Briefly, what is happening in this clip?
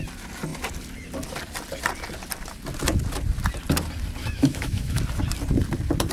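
Hands rubbing and wiping soapy foam over a tractor's painted metal panels and engine, making irregular rubbing and knocking noises, with birds calling in the background.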